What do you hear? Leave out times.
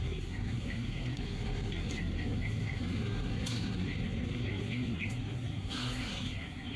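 Small birds chirping, with short repeated chirps and a few quick falling whistles, over a steady low hum.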